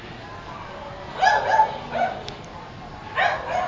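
A dog barking faintly, a few short barks: a pair about one and a half seconds in, one at about two seconds, and another pair near the end.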